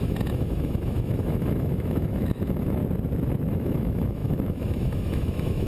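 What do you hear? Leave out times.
Wind rushing over the camera microphone on a rigid-wing hang glider in flight: a steady, loud, low rushing noise, with a few brief faint ticks.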